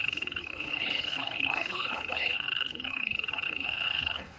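A high, rapidly pulsed animal trill, repeated in phrases of about a second that each rise slightly in pitch, with fainter wavering chirps beneath; the trilling stops shortly before the end.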